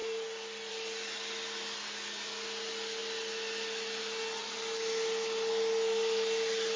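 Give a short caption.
Bissell CleanView Helix bagless upright vacuum running steadily with its motor whine and suction rush.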